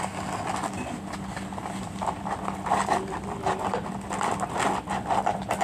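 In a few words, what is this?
chewing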